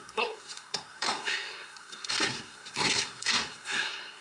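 Can-Am Outlander rear differential housing knocking and scraping against the frame as it is worked loose and pulled out: a string of separate knocks, about seven in a few seconds, some ringing briefly.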